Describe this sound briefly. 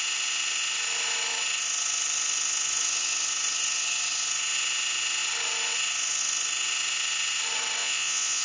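Belt grinder running steadily while a 1095 steel knife blade is held against the belt on a 45-degree jig to grind a straight false edge.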